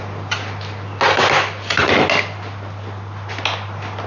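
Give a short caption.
Socket ratchet with a long extension working a bolt on a Lexus V8's intake: clusters of short metallic clicks and rattles.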